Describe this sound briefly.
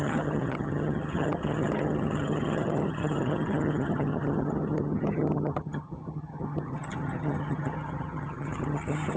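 Steady rushing wind and road noise on the microphone of a vehicle moving along a road, with the vehicle's engine running underneath.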